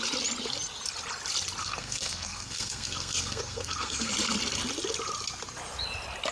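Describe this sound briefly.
Water sloshing and trickling in a steel bowl as live crabs are rinsed in stream water, with many small, irregular splashes.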